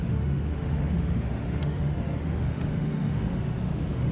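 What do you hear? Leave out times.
Motorcycle engine running as it is ridden, a steady low hum.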